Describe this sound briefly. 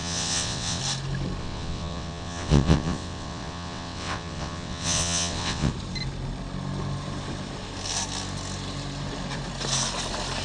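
Small boat's outboard motor running steadily at low speed.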